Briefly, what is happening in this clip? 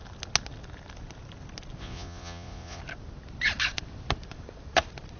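Wood fire crackling in a metal fire pit: scattered sharp pops and snaps at irregular intervals.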